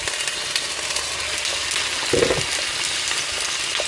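Potato slices frying in hot oil in a pan: a steady sizzling hiss with scattered crackles.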